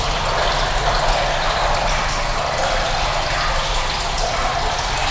Konsul-Smidt-Straße, Bremen, Germany - Echoey tunnel
Recording the echoey sounds of water in a tunnel.